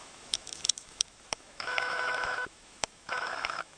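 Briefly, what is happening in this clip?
Camcorder zoom motor whirring in two bursts.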